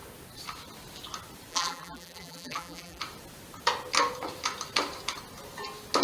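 Irregular metallic clicks and light clinks of a bicycle's front-wheel hardware being handled, as the disc brake rotor and axle parts are worked into place in the fork; a few clicks ring briefly, with a cluster of them a little past the middle.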